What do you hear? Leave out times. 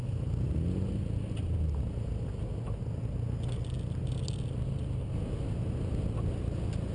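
Car driving at a steady speed, heard from a camera mounted on its hood: a continuous low engine drone mixed with road and wind rumble.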